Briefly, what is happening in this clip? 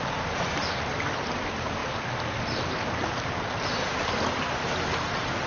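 Shallow stream running over a stony bed: a steady rush of water.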